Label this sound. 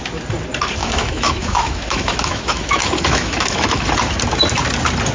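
horse hooves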